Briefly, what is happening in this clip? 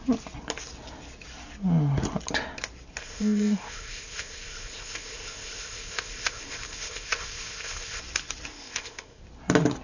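Light clicks and taps of laser-cut plywood model parts as a wheel and its hub pin are pressed onto the axle of a wooden model cannon, with a few short wordless hums or murmurs in between.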